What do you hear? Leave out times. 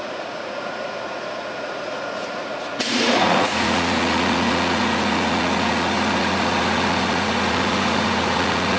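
Commercial high-pressure bottle washer for 5-gallon water jugs running a wash cycle.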